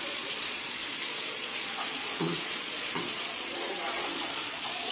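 Ground onion-tomato paste sizzling in hot melted butter in a frying pan as it is poured in and stirred with a wooden spatula, a steady hiss throughout. Two light knocks come about halfway through.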